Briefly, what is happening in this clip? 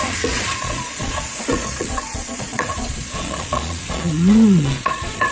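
Lamb chunks sizzling as they brown in an enamelled cast-iron pot, a wooden spoon stirring and scraping them across the pan bottom, with a few sharp clicks of the spoon against the pot.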